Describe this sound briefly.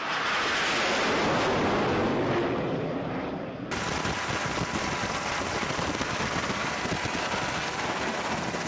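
Northrop Grumman X-47B's turbofan jet engine in a low pass.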